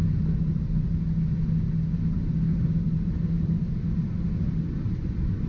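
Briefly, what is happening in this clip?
Cabin noise of a Toyota Avanza 1.3 CVT cruising on a highway: a steady low rumble of tyres, road and engine.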